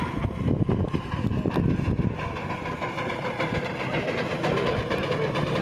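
A 7¼ inch gauge miniature steam locomotive chuffing as it pulls away with a train of passenger cars, with steam hissing out around its cylinders. The exhaust beats come about three a second and are loudest in the first couple of seconds, then give way to a steadier running sound.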